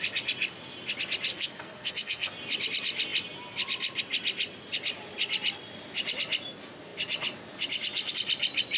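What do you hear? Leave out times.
Baby myna begging for food with its beak open: fast runs of harsh chirps in short bursts, one burst after another.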